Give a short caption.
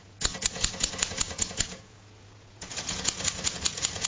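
Typewriter being typed on.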